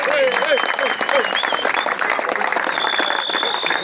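A group of people applauding, dense uneven clapping with voices calling out over it and a steady high whistle in the last second.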